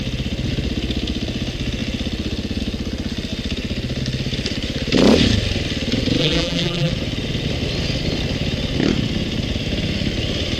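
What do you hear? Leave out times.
KTM 450 dirt bike's four-stroke single-cylinder engine running under way on a rough trail, with a series of sharp knocks and clatters as the bike hits bumps and rocks.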